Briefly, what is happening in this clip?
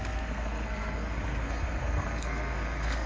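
A steady low rumble.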